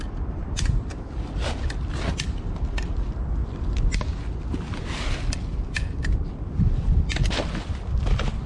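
Dry sticks snapping and cracking while firewood is broken up: irregular sharp cracks, several of them loud, over a low rumble.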